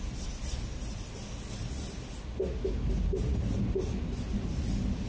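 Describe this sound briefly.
Marker pen writing on a whiteboard: faint strokes of the tip across the board.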